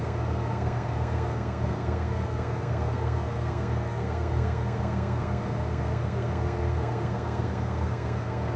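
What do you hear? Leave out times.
A steady low mechanical hum that holds an even level throughout, with no clear breaks or strokes.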